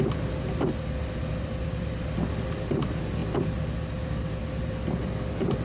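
Windshield wipers sweeping across a rain-wet windshield inside a vehicle, knocking twice about half a second apart at each sweep, three times, over a steady cabin hum.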